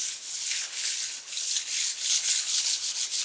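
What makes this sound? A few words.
cloth rubbing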